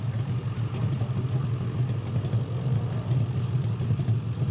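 Harley Sportster-based 650 cc single-cylinder race engine running at a steady idle.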